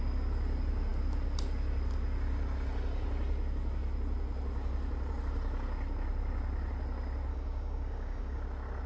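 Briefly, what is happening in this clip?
Diesel locomotive running with a steady deep rumble, slowly fading as the train draws away.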